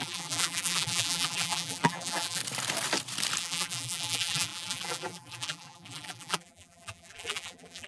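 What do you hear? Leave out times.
Kraft paper and honeycomb kraft wrapping paper rustling and crinkling as a small parcel is wrapped by hand. The first part is a dense stretch of crinkling; later the handling is sparser, with a few sharp taps.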